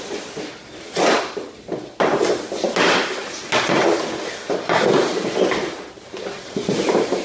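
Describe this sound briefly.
Hockey pucks clattering and scraping over hard plastic floor tiles as they are gathered and pushed along with a hockey stick: many sharp knocks and scrapes in irregular runs.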